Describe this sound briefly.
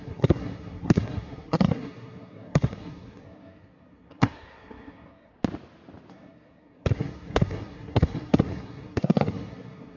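Senatore Fireworks aerial shells bursting one after another, each a sharp bang trailing off in a rolling echo.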